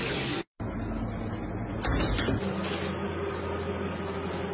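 A single loud thump about two seconds in, over a steady low hum.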